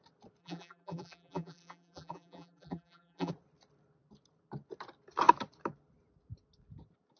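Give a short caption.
Hooded crows' claws tapping and scratching on wooden decking and their beaks pecking at the boards: irregular dry clicks and taps.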